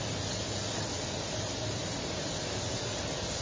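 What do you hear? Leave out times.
Compressed-air paint spray gun hissing steadily as it sprays wetbed onto a car bumper, set to about 1.8 bar with the fluid fully open. The spray booth's fans drone steadily underneath.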